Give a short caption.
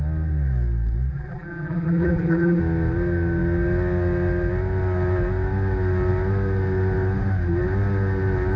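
A junior racing powerboat's engine, heard from on board.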